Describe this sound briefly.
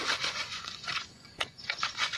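Brown sugar pouring from a plastic bag into a glass bowl: a grainy rustle of sugar running out with the bag crinkling, and a few sharp ticks.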